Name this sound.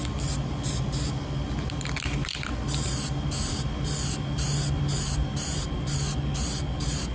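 spray can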